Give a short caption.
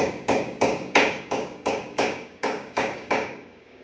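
A small hammer tapping at a seam of PVC wall panels, fastening the panel. A couple of light taps come first.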